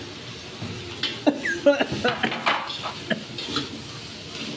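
Sliced onions sizzling in a hot wok while a steel ladle and spatula stir them. The metal clanks and scrapes against the wok, bunched from about a second in to nearly four seconds in.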